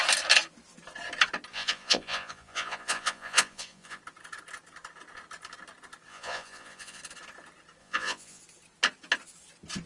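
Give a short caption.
Wooden bracket parts being handled and fitted on a plywood workbench: scattered knocks, taps and wood rubbing on wood.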